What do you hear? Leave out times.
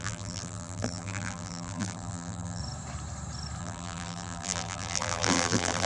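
Shallow pond water splashing and sloshing as a woven bamboo fish-scoop basket is dragged and lifted through it by a wading person, over a steady low rumble. The splashing comes in several bouts.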